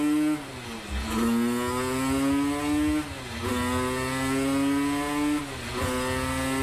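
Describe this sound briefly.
Simson Schwalbe's single-cylinder two-stroke engine at full throttle on a roller dyno, pulling up through the gears. Its pitch climbs.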